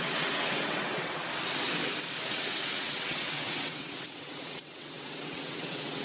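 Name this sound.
spray nozzle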